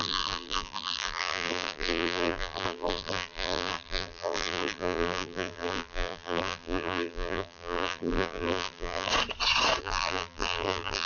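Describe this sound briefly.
Close-miked crunching of soft shaved ice being bitten and chewed: a dense, irregular run of crisp crunches.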